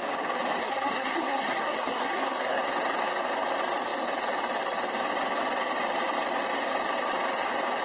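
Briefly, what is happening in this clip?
Pence Bull Pup steam engine running steadily, its steam shovel swing engine making a fast, continuous mechanical clatter.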